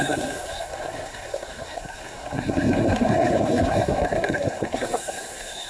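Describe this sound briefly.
Scuba divers' exhaled breath bubbling out of their regulators, heard underwater.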